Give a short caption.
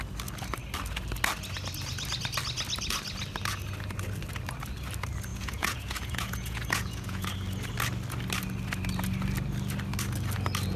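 Footsteps and the clinking of a dog's chain collar as an American bully is walked on a leash along a concrete sidewalk.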